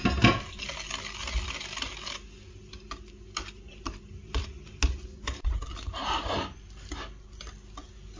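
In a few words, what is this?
whisk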